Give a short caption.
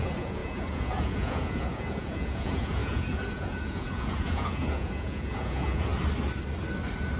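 Hopper cars of a BNSF coal train rolling past at close range: a steady, loud low rumble with the clatter of steel wheels over the rail joints.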